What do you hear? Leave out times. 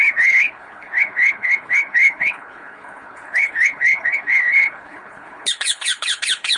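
Lutino Indian ringneck parakeet calling in quick runs of short rising chirps, four or five at a time, over a steady background hiss.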